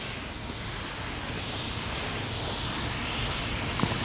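Cloth wiping a chalkboard in repeated strokes, a rubbing hiss that swells and fades with each stroke.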